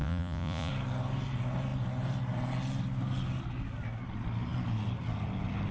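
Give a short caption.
John Deere tractor's six-cylinder diesel engine working hard under load while pulling a plough at speed.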